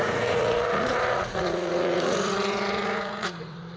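BMW E92 M3's 4.0-litre naturally aspirated V8 running through an Armytrix valved exhaust as the car pulls away. The note steps down in pitch twice, about two seconds and three and a half seconds in, and fades as the car drives off.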